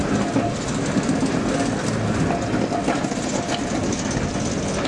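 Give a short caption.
Trains moving on track: wheels clattering over the rails with clicks and brief squeals, and a small diesel shunting locomotive running as it moves through the yard.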